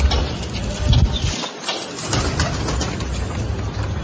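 Domestic pigeons cooing and moving about in a wire cage, with a loud low burst about a second in.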